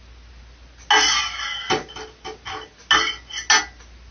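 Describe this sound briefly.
Wooden mixing stick scraping and tapping in a small plastic cup of epoxy sealer being thinned with denatured alcohol, in two clusters of short sounds.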